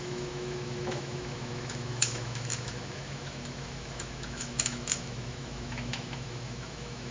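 Light, sharp metallic clicks of a screwdriver and wrench working the rocker-arm adjusting screws while valve lash is set on a Triumph Spitfire 1500 engine, several ticks in a cluster between about one and a half and five and a half seconds in, over a faint steady hum.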